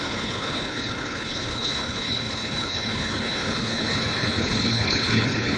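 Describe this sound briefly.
The Ilyushin Il-18's four turboprop engines running, heard from inside the cabin: a steady dense drone with a thin turbine whine that climbs slowly in pitch.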